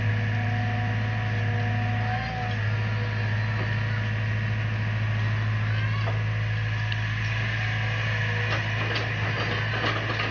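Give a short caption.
Diesel engines of an excavator and a farm tractor running steadily with a low drone.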